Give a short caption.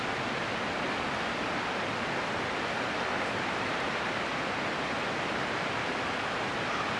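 Steady rush of running water, an even hiss with no other sound standing out.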